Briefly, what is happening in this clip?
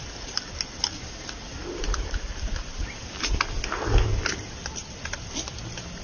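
Month-old ducklings moving about and pecking: scattered soft clicks and taps with a few faint low thumps.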